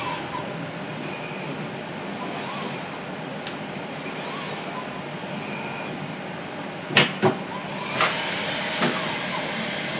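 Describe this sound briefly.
KiNEDx laboratory robot arm's motors whining up and down in pitch as the arm moves, over a steady machine hum.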